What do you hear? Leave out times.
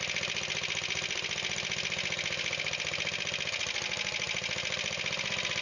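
Suffolk Iron Foundry 75G14 single-cylinder four-stroke side-valve petrol engine on a Suffolk Colt cylinder mower, running steadily through a replacement exhaust.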